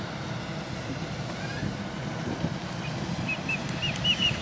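A steady low outdoor rumble, with a quick run of about six short high chirps from a bird in the last second and a half.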